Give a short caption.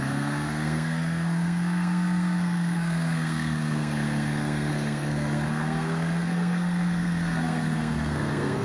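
A 4x4 SUV engine revving hard under load as it pulls through mud on a tow strap.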